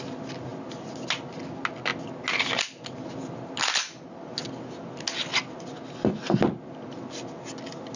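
A Gen 4 Glock 19 pistol being handled: a series of sharp clicks and clacks, the loudest about three and a half seconds in, then a cluster of heavier knocks near the end.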